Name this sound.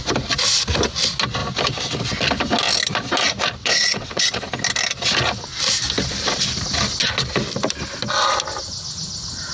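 dash trim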